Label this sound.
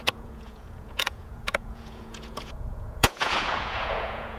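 rifle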